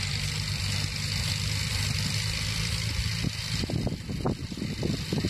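1948 Farmall Cub's four-cylinder flathead engine running steadily under load, pulling a one-bottom plow. From about three seconds in, irregular thumps and gusts of noise break in over the engine, the loudest of them a little past the middle.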